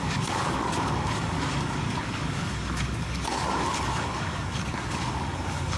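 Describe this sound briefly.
Tennis racket striking the ball on topspin forehands.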